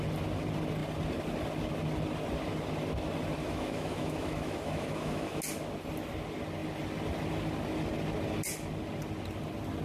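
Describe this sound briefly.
Steady machine hum, like a shop fan running.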